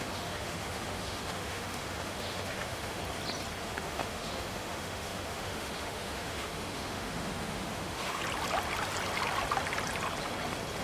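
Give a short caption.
Water running in a narrow stone-lined canal, a steady trickling and rushing, with scattered faint ticks.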